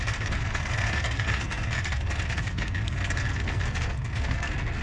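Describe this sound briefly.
Wind rushing over an action camera's microphone, with tyre and road noise from a trike rolling along.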